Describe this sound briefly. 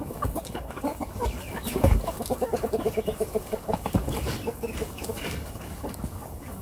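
Hens clucking while feeding among a crowd of rabbits, with scattered sharp taps and rustles from pecking and nibbling at the feed.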